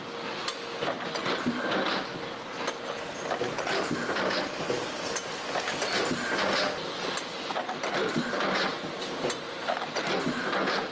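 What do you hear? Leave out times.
Automated oil filter production machinery running.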